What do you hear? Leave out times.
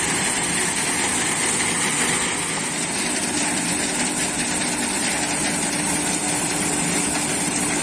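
John Deere combine harvester running steadily while parked, threshing cut mustard stalks fed by hand into its header.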